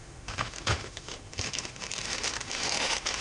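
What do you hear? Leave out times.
Plastic and card packaging crinkling and rustling as it is handled and unpacked from a cardboard box, with scattered light knocks and taps as items are picked up and set down.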